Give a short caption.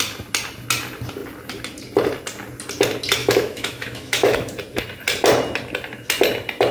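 Stainless-steel screw-type chakli press being cranked.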